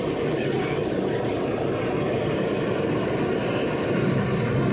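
Drain-jetting machine running steadily, its high-pressure hose working down a blocked drain.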